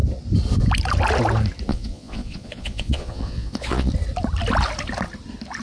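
Splashing and sloshing in shallow water, with scattered clicks and knocks.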